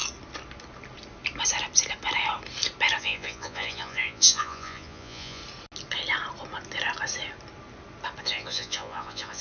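Close-miked crunching and chewing of freeze-dried candy: irregular crisp crackles and wet mouth sounds in uneven clusters, with a sudden brief dropout about five and a half seconds in.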